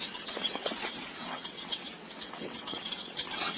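Punganur dwarf cattle moving about close by: scattered short clicks and rattles over a steady hiss.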